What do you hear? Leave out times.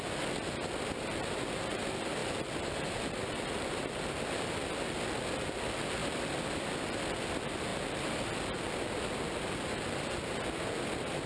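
Steady wind rush on the microphone and water noise from an offshore performance powerboat running at speed, with a faint steady engine drone underneath.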